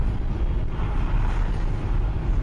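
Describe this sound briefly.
Road and engine noise heard inside a moving taxi's cabin: a loud, steady low rumble, with a couple of brief louder swells of traffic noise.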